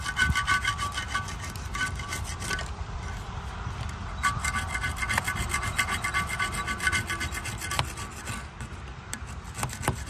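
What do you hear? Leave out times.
Abrasive scraping and rubbing on rusted metal, as in cleaning rust off an old metal poor box.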